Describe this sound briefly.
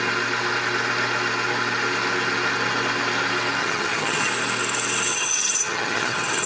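Drill press running with a small twist drill cutting into a hard cast-iron cylinder head.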